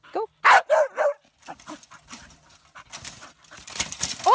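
Dogs barking and yipping: a short rising yip, then a quick run of three or four barks about half a second in, and a single loud rising yelp near the end.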